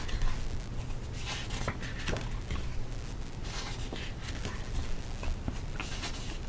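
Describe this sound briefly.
Pages of an album photobook being turned by hand, the paper rustling and sliding in a series of separate swishes.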